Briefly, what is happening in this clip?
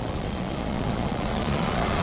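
Engine noise of a passing vehicle.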